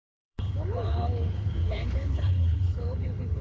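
Auto-rickshaw ride heard from inside the cabin: a steady, heavy low engine and road rumble that starts abruptly about half a second in, with voices of people in the street traffic over it.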